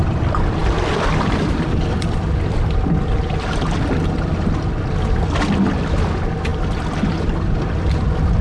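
Steady wind on the microphone and sea noise aboard a small fishing boat, over a low steady hum.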